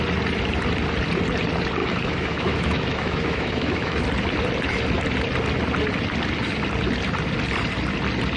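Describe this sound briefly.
Swimming-pool water running and splashing steadily, with light clicks of laptop keys being typed on.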